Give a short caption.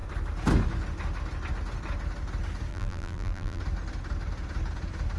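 A sand-hauling dump truck's diesel engine running steadily with a low rumble.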